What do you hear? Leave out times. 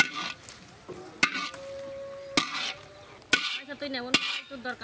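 A large iron wok being emptied of fried egg.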